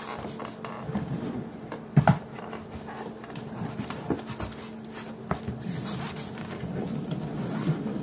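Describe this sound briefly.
Silicone chair caster wheels being handled and fitted to a chair base: scattered clicks and knocks.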